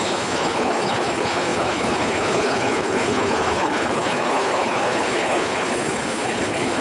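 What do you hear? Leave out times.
Hitachi HID diesel-electric locomotive running as it moves slowly along the station track, its engine and wheels making a steady loud rumble.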